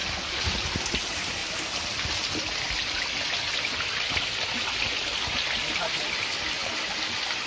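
Water from a small waterfall splashing and running down over rocks, a steady rushing hiss.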